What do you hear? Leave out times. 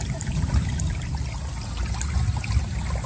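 A small stream trickling over rocks, with crickets trilling in a steady high pitch.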